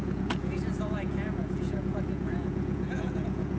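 A car engine idling steadily with a low, even pulsing, and a sharp click about half a second in. Brief laughter and voices sound over it.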